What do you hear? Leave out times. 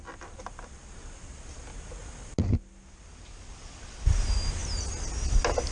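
Hands feeding a wire in behind plastic engine-bay trim: two sharp plastic clicks.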